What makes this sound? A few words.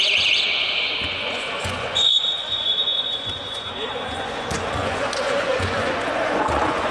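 whistle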